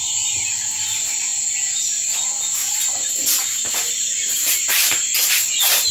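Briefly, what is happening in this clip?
Pool balls clacking on a sinuca table as shots are played: sharp cue strikes and ball-on-ball knocks in a few clusters.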